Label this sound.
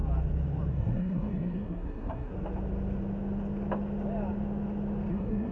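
car engine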